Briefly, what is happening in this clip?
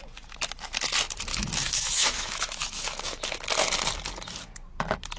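Foil-lined plastic ice cream bar wrappers being torn open and peeled off by hand: continuous crinkling and rustling with tearing, and a few sharp snaps.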